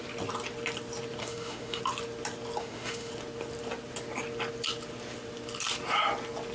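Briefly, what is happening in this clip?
Close-miked chewing and wet mouth smacking of a fried pork and vegetable wonton.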